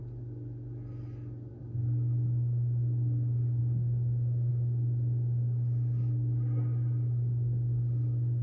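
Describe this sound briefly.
A loud, steady low hum.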